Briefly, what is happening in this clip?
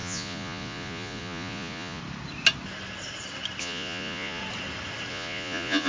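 Cooking at a clay-pot hearth: water poured and sloshed in small vessels, and a wooden spoon stirring and tapping against clay pots. A few sharp knocks stand out.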